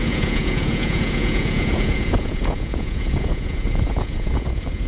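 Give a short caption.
Allis-Chalmers WD-45 tractor's four-cylinder engine idling steadily while the driver tries to get it into first gear.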